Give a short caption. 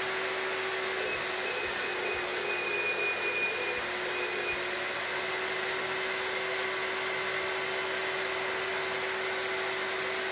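HVLP turbine paint sprayer running steadily: a continuous whine and rush of air like a vacuum cleaner, feeding a cup-topped spray gun that is spraying undercoat. A higher whine cuts in and out several times, and the pitch dips slightly now and then.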